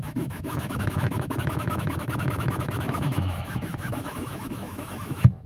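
Microfiber cloth scrubbing hard back and forth on a semi truck cab's fabric headliner to rub out a pen-ink stain, a close, steady rubbing. It stops with a sharp knock about five and a half seconds in.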